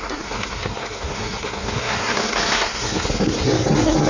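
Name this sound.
skis on snow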